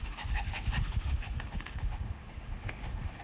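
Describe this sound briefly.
Small dogs panting while they play.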